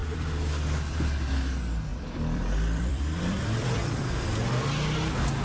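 Off-road vehicle engine running hard, its pitch rising and falling as it is revved.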